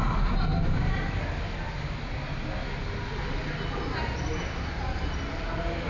北投區大同里, Taipei City - MRT train sounds
under the track, MRT train sounds
Please turn up the volume a little. Binaural recordings, Sony PCM D100+ Soundman OKM II
Beitou District, Taipei City, Taiwan, 17 April, 21:06